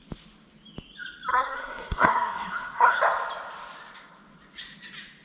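Hunting dog barking on a hare's trail: three drawn-out, high barks in quick succession about one and a half seconds in, each trailing off. A few sharp clicks come before them.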